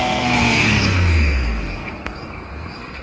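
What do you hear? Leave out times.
A car driving past on the road.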